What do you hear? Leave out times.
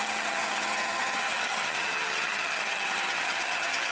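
Vintage road roller's engine idling steadily.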